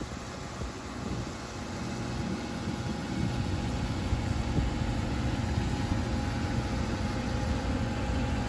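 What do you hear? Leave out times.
John Deere garden tractor running steadily while its front-mounted rotary broom sweeps thatch out of the lawn.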